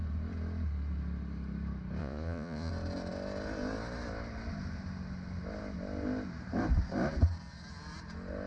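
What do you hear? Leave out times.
Dirt bike engine running as heard from the rider's helmet, its pitch rising and falling with the throttle over a rough dirt trail, with clattering from the bike.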